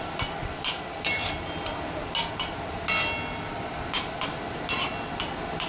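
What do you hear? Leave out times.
Flat metal spatula clanking and scraping on a large flat metal griddle in many sharp, uneven strikes, as fried shredded cabbage and cracked eggs are stirred and chopped together.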